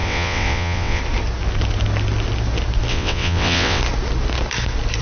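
Soft rustling and scattered small crackles of clothing and body shifting on a yoga mat, with one brief louder rustle about three and a half seconds in, over a steady low hum.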